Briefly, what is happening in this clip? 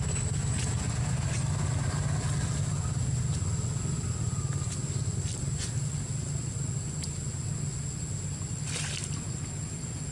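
Outdoor background rumble, low and steady, fading slowly, with a faint steady high whine over it and a few light scattered ticks.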